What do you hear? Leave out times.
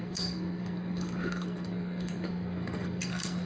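Boiled crawfish being eaten close to the microphone: a few short sharp clicks and wet snaps of shells and fingers at the mouth.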